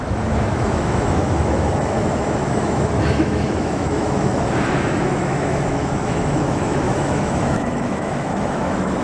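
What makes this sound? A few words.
tram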